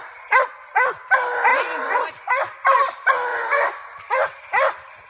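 Treeing Walker coonhounds barking treed: a steady run of short chops mixed with longer drawn-out bawls, about two a second. This is the sign that the hounds have a raccoon up the tree.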